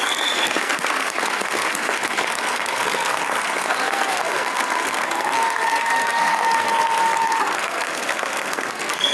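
Audience applauding steadily, a dense patter of clapping hands, with a few drawn-out high calls held over the clapping.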